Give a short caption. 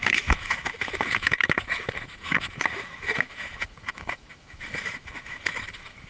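Close handling noise.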